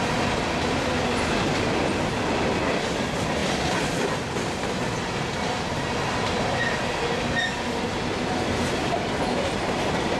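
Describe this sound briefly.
Coal hopper cars of a freight train rolling past: steel wheels on the rails give a steady rumble with a continuous clickety-clack of wheels over rail joints.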